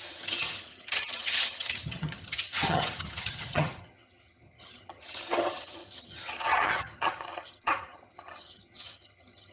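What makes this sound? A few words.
dishes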